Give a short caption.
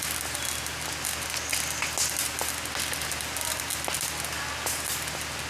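Wood embers crackling with irregular sharp pops as an octopus on a bamboo skewer grills over them.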